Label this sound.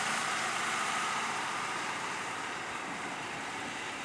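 tractor engine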